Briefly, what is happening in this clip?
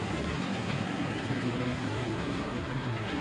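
Racing kart engine (MS Prokart endurance kart) at full racing speed, its pitch climbing on each straight and dropping back into the corners several times over. A constant rush of wind and road noise lies over it.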